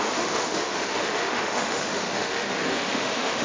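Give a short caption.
Empty centerbeam flatcars of a freight train rolling past close by.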